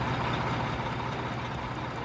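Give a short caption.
Mobile crane's diesel engine running steadily at a low idle-like drone.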